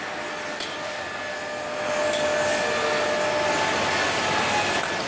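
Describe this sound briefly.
CNC router's 12 kW HSK spindle milling solid wood: a loud, steady cutting noise with several held whining tones that shift in pitch as the cutter moves, and occasional sharp clicks.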